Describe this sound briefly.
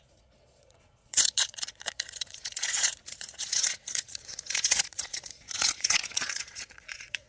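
Foil Pokémon booster pack wrapper being torn open and crinkled by hand.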